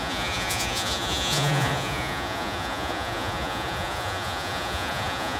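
Ten-wheel dump truck's diesel engine idling steadily while its tipper body is lowered, with a few short clicks between one and two seconds in.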